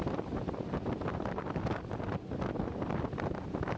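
Wind buffeting the microphone on a rigid inflatable boat moving over calm water: a steady, dense rumbling noise with constant flutter.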